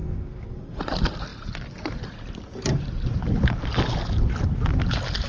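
Water splashing and sloshing at the surface beside a boat as a hooked jewfish thrashes, with scattered knocks and wind on the microphone. It gets louder about halfway through and again near the end.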